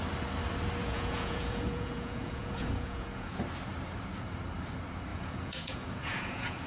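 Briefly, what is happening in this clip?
Inside the car of an Osaka Metro New Tram, a rubber-tyred automated train running on its concrete guideway: a steady low rumble.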